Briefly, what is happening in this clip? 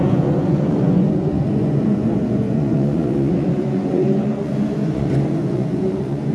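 Several Brisca F2 stock car engines running as a pack circles the oval, their overlapping engine notes rising and falling in pitch.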